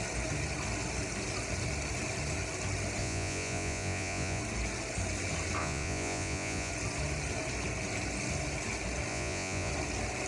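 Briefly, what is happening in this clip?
Battered chicken feet deep-frying in a pan of oil: a steady sizzle and bubbling.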